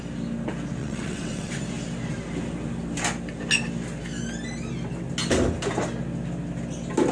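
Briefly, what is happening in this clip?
Fork and spoon clinking now and then against a ceramic dinner plate while eating.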